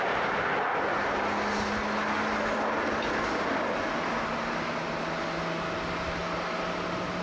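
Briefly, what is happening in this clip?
Jet engines of a Boeing 777 airliner at takeoff thrust during its takeoff roll and climb-out.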